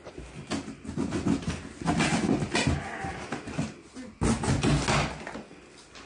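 Cardboard shipping box being pulled open and handled: scattered knocks and scraping rustles of the cardboard flaps, loudest about four and a half seconds in.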